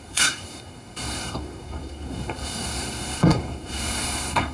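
Sharp metallic clicks of a small magnet and a steel caliper being touched to a loudspeaker's magnet assembly: one loud click about half a second in, another about three and a half seconds in, and a lighter one near the end, with faint rubbing in between.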